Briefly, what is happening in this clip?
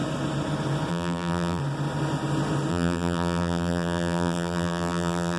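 Case 580ST backhoe loader's diesel engine idling steadily, heard up close.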